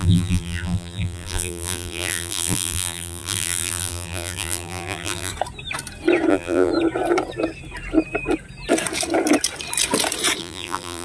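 Dry leaves rustling and hen's eggs clicking against each other as they are lifted by hand from a nest of leaves and set into a plastic container, with a chicken clucking a few times in the second half.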